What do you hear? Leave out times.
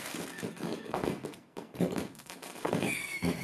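Fireworks going off: a fast string of bangs and crackles over a steady hiss.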